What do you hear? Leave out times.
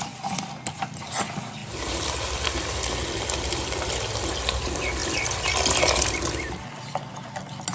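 Masala and mutton cooking in a nonstick kadai, with a spatula stirring and scraping through the gravy.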